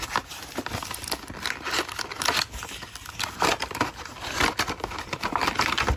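Clear plastic blister pack of a diecast toy car being flexed and pried apart by hand, crinkling and crackling with irregular sharp snaps and clicks; the loudest snap comes about two and a half seconds in.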